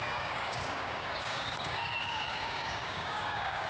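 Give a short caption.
Busy indoor volleyball hall din: a crowd of voices mixed with volleyballs being struck and bouncing across many courts.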